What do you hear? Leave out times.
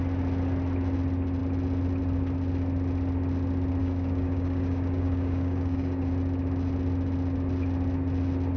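Class 168 Turbostar diesel multiple unit heard from inside the passenger saloon. Its underfloor MTU 6R 183TD13H six-cylinder diesel engine drones at a steady pitch over a constant rumble of the train running.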